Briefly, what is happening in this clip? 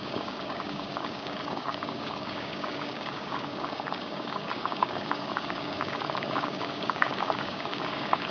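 Pot of water at a rolling boil: steady bubbling with many small pops and crackles, growing a little louder over time.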